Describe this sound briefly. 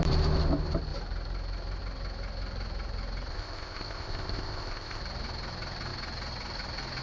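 Mercedes-Benz 240D's four-cylinder diesel engine idling steadily with a thin high whine over it.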